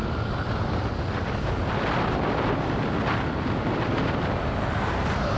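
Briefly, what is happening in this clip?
Wind rushing over the camera microphone on a scooter ridden at about 65–80 km/h, over the steady drone of the TVS Ntorq 125's single-cylinder engine.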